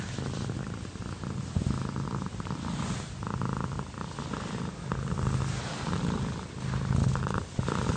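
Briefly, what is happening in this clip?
Domestic cat purring faintly and steadily while being stroked, the purr swelling and fading with each breath in and out.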